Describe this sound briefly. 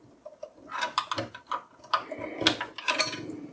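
SATA power and data cables being handled and plugged into their connectors inside a desktop PC case: scattered sharp plastic clicks and taps, with light rustling of the cables in between.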